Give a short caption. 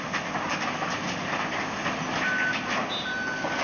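Diesel engines of a Liebherr 954 crawler excavator and a Liebherr articulated dump truck running.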